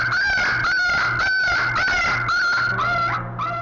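Beagle puppy yelping in a rapid string of high-pitched cries, about three a second, while a needle is pushed into its head without anaesthetic: cries of pain. The cries grow weaker and more spaced about three seconds in.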